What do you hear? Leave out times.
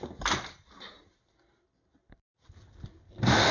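Handheld electric power tool cutting out the pet-door opening, its motor running at full speed.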